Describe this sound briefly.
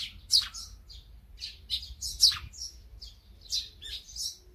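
Small wild songbirds chirping, many short high chirps scattered on and off.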